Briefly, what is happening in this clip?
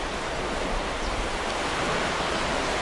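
Steady seashore noise of surf washing on a sandy beach, with wind.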